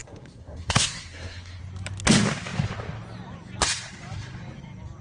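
Three loud black-powder rifle-musket shots fired with blank charges, about a second and a half apart, each leaving a ringing echo.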